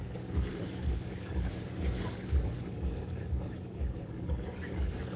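A motor cruiser's engines hum steadily as it passes on open water. Wind buffets the microphone in low thumps about twice a second, and these are the loudest sound.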